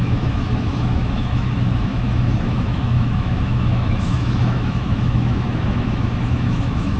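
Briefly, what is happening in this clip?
Steady low background hum, with faint strokes of a felt-tip marker drawing lines on graph paper.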